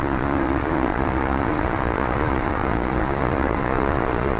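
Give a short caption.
Steady, even rumbling noise with a constant low hum running through it, with no rise or fall in loudness.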